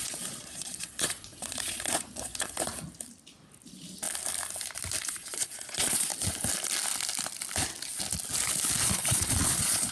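Grey plastic mailer wrapping being crinkled and torn open by hand: irregular crackling and rustling, with a short lull a little over two and a half seconds in.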